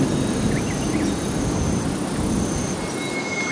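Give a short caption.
Early-evening forest-pond ambience.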